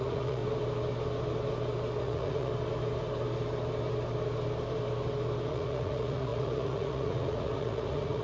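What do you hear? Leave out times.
A steady machine hum: one constant tone over a low drone, unchanging throughout.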